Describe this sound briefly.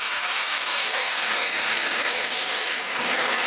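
East Broad Top narrow-gauge steam locomotive venting steam with a loud, steady hiss.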